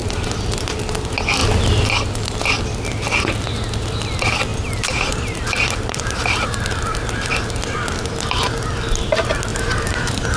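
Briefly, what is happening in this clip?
Wood campfire crackling with irregular sharp pops, while birds call now and then in the woods.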